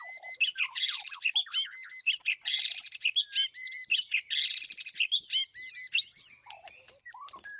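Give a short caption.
White-rumped shama singing.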